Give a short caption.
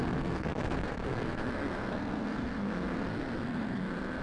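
Steady, loud rushing noise on the audio of an FPV aircraft's analog video feed.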